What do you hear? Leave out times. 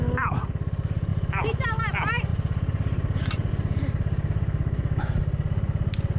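A small motorbike engine idling steadily.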